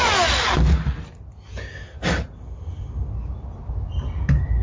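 Power drill boring out the rattle chamber in a wooden lure body so the rattle will fit, running for under a second and winding down with a falling whine. It is followed by a single knock about two seconds in and a sharp click near the end.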